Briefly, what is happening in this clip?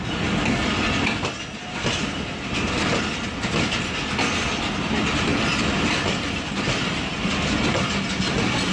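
Passenger train rolling past on the adjacent track, its wheels clattering over the rail joints and its coaches rattling.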